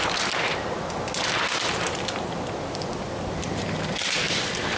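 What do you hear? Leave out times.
Window tint film crinkling and crackling in bursts as its clear backing liner is peeled away and the thin plastic sheet is handled.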